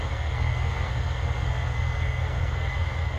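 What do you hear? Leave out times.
Case IH 9240 track combine running while it harvests corn.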